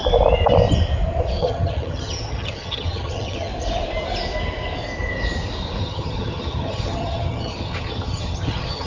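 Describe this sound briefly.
Small birds chirping and whistling.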